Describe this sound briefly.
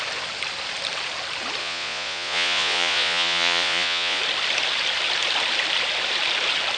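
Shallow river rushing and burbling over a stony riffle close to the microphone.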